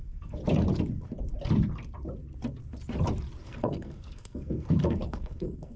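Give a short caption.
Water slapping against a small fibreglass boat's hull, with irregular knocks and handling noises from a landing net and a rockfish being worked on the deck as it is unhooked.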